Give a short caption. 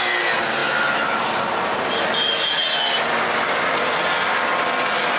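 A procession of old motorcycles and mopeds riding past one after another, their engines overlapping.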